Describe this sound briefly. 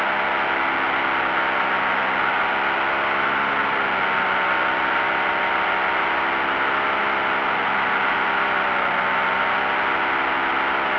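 Paramotor's two-stroke engine and propeller running steadily in flight, the pitch sagging slightly a couple of times, over a steady rush of air.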